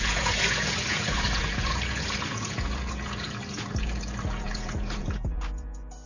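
Water from a kitchen faucet running and splashing into a glass bowl of shrimp in a stainless steel sink as they are rinsed by hand, then poured off into the sink. The water sound drops away and fades out near the end.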